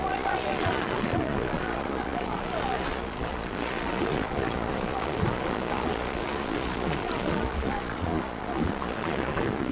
Keelung, Taiwan - waves
Young students are ready to play Diving, Rode NT4+Zoom H4n